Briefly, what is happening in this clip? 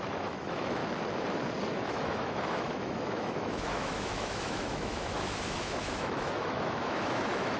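Loud, steady rushing noise like wind buffeting a model plane's onboard microphone, with no motor tone.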